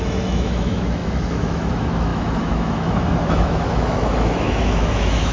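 Road traffic noise: a steady low rumble of passing vehicles that swells near the end.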